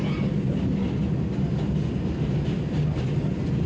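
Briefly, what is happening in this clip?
New York City subway 4 train running, heard from inside the car: a steady, loud rumble of wheels on rail with a few faint clicks.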